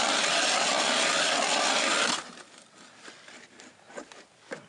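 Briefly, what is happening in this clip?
Hand-cranked ice auger cutting through pond ice, its blades scraping with a steady rasp. After a couple of brief starts it cuts continuously.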